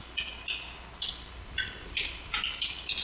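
Computer keyboard being typed on: about a dozen faint, separate keystrokes at an uneven pace.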